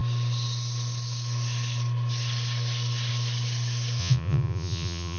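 Jet wood lathe running with a steady hum while sandpaper is held against the spinning wooden egg, giving a rough hiss that drops away briefly a few times. A sharp click about four and a half seconds in.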